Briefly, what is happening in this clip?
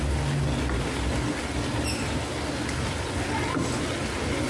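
Spatula stirring and tossing mung bean sprouts, cabbage and carrots in a non-stick wok over a soft sizzle.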